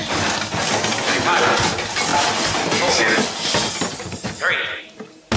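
Soundtrack of a short comedy video clip: a person's voice over a dense, clattering, noisy background, followed by one sharp knock just before the end.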